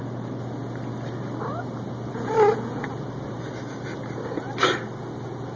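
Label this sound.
cat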